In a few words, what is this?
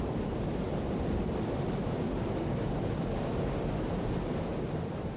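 weir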